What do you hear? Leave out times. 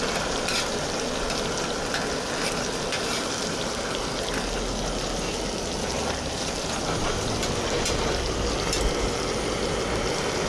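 Chopped meat and potato pieces frying on a flat steel griddle with a steady sizzle, while metal spatulas scrape, chop and tap against the plate in frequent sharp clicks.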